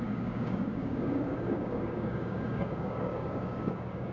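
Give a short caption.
Interior running sound of a JR Shikoku N2000 series diesel tilting express: the diesel engines drone under a steady wheel and rail noise.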